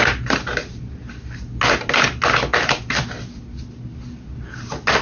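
Deck of tarot cards being shuffled by hand: quick papery clicks in a few short spells with pauses between, the longest about two seconds in.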